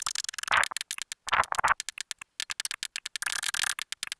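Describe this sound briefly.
Hammer striking a small steel punch held on a hardwood panel, stamping dots into the carving.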